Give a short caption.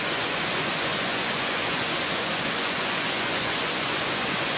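Swallow Falls, a broad waterfall of white water pouring down rock steps into a pool, making a steady, even rush of water.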